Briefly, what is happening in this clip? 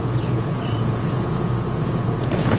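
Flat metal sand trowel scraping and shaving damp packed sand off a sand tower in short, irregular strokes.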